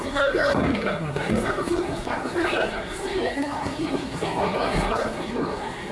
FuJia St., Shanghai - Market
Walking through the streets in traditional markets, Binaural recording, Zoom H6+ Soundman OKM II
Huangpu, Shanghai, China, 29 November 2013